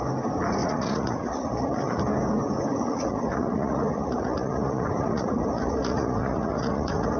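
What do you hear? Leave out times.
Inside the cab of a Mitsubishi L300 van on the move in rain: a steady mix of engine and road noise, with scattered light ticks.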